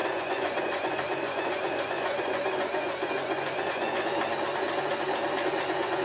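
W6 N 1800 mechanical sewing machine running faintly and steadily while sewing a blind-stitch hem, its motor whirring with a light regular ticking of the needle mechanism.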